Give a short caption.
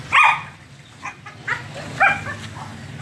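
A dog barking: a string of short barks at uneven intervals.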